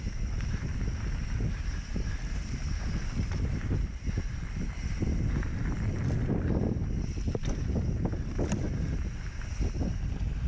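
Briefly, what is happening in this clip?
Wind buffeting the microphone on a mountain bike riding fast down a dirt singletrack, with the bike's rattle and frequent short knocks as the tyres run over rocks and ruts.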